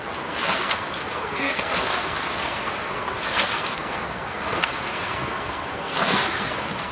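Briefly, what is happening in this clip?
Water splashing in short, irregular bursts as a large fish thrashes in shallow water while held by hand, over a steady rushing noise.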